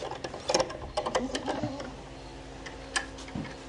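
Small metal clicks and rattles of a barrel-bolt gate latch and a carabiner clipped through it being handled. A quick run of clicks comes in the first second and a half, and one sharper click near the end.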